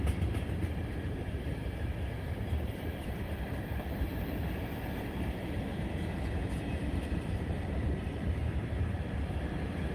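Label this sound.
freight train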